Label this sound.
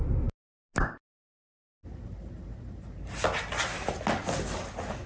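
cardboard box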